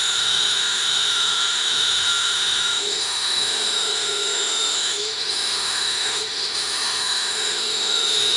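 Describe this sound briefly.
Electric angle grinder running steadily while grinding the cutting edge of a steel lawn mower blade to sharpen it, a constant high whine.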